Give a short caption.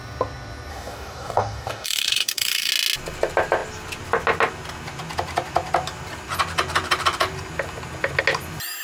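A small hammer tapping metal pins into the wooden parts of a reed organ.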